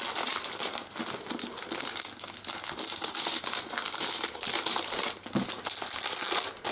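Christmas wrapping paper being torn open and crumpled by hand, in irregular crinkles and rips.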